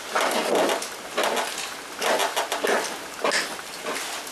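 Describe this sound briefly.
Wooden spoon stirring and beating a wet bread dough in a large bowl.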